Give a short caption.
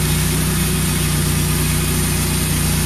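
Wood-Mizer LT15 band sawmill's engine running steadily at idle.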